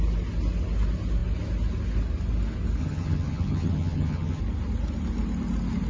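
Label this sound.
tractor engine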